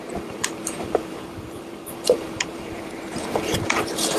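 Hard plastic action-figure parts clicking and tapping as they are handled, about half a dozen small sharp ticks spread apart. Light rustling of plastic packaging comes in near the end.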